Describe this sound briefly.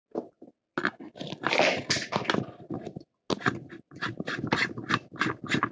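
Rifle cartridges pressed one at a time into a magazine by hand.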